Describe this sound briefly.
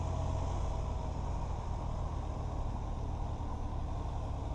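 Steady low rumble of a four-wheel drive travelling along a dirt track, engine and tyre noise running evenly throughout.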